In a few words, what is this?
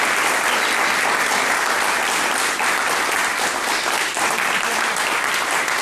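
audience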